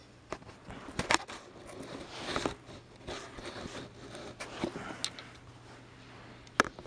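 Scattered, irregular sharp clicks and knocks of plastic toy trains and track, over a faint steady low hum.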